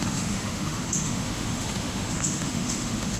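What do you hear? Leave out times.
Outdoor woodland ambience.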